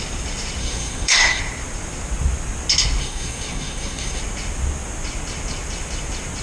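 A sharp snap about a second in, a cluster of clicks near three seconds, and then a run of faint, quick ticks, over a low background hiss.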